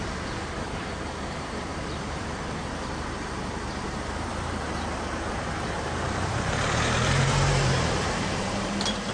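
A car drives over a level crossing close by, its engine and tyres swelling to loudest about six and a half to seven and a half seconds in, over a steady outdoor traffic rumble. A light click near the end.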